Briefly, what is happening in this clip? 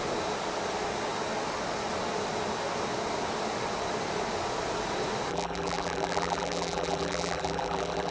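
Steady, even running noise of a Ross 40-gallon double planetary mixer driven by a 5 HP single-speed electric motor, with a thin high tone held throughout.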